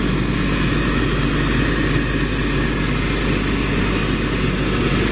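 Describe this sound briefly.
Challenger MT765C tracked tractor's 360-hp diesel engine running steadily.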